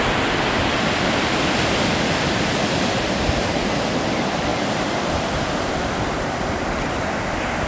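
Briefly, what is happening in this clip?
Ocean surf breaking and washing up a sandy beach.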